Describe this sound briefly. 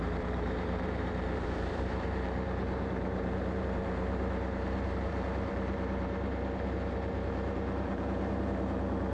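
Paramotor engine and propeller running steadily in flight.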